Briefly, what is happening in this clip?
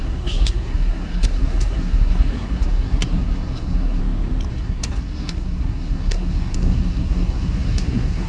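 Steady low background rumble, typical of nearby motor traffic, with scattered sharp light clicks from bamboo chopsticks working the rice and wrapping paper.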